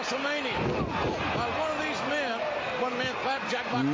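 A wrestler slammed down onto the ring mat, one heavy thud about a second in, under steady voices.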